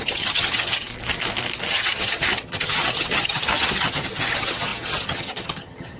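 Clear plastic bag crinkling and rustling as a small tripod camera stand is handled and unwrapped from it. The crackle dies away about five and a half seconds in.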